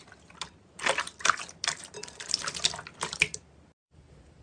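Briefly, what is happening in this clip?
Slime being worked by hand in a bowl.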